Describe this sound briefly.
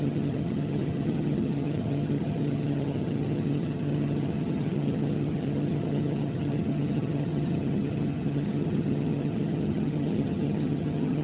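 The 1976 Chevy C65 log truck's engine running at a steady speed, driving the hydraulics of its truck-mounted log loader.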